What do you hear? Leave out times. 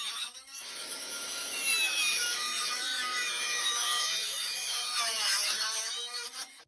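Power saw cutting a clear corrugated plastic panel.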